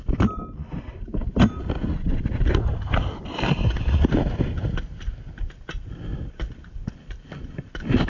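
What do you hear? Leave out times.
Handling noise on a body-worn camera: clothing and paintball gear rubbing and knocking against it as the wearer crouches and moves, a dense run of scuffs and knocks over a low rumble.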